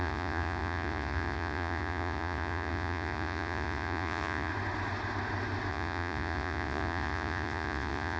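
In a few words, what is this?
tractor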